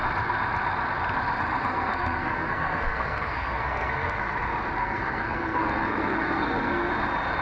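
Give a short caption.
Garden-railway model train running on outdoor track, heard from a camera riding on it.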